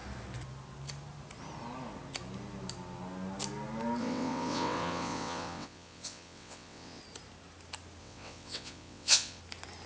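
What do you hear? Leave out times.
Adhesive decals being peeled off a Fox suspension fork's lower legs.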